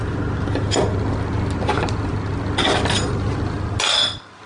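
Steel pallet knife clicking and scraping against a uPVC glazing bead as it is levered out of a double-glazed window frame: a few sharp clicks, the loudest near the end.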